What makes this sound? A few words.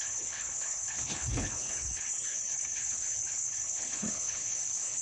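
insects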